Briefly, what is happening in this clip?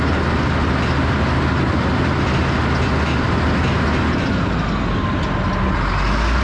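Cat D6H Series II crawler dozer's six-cylinder diesel (Cat 3306) running steadily under load as the blade pushes a pile of dirt and rock.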